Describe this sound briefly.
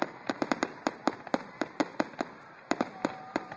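Fireworks finale barrage.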